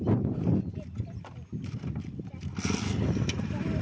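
Motorcycle engine idling with a fast, even low chugging, with people's voices over it; wind buffets the microphone in the last second or so.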